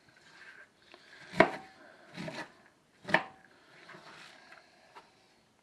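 Cabbage being chopped and handled on a cutting board with a kitchen knife: soft rustling and scraping of cut leaves, with two sharp knocks on the board.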